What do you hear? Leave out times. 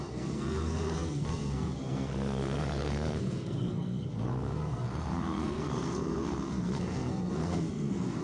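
Several pit bike engines revving up and down as the bikes race round the track, the pitch rising and falling with each turn.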